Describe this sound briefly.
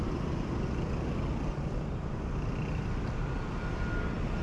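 Steady road traffic noise.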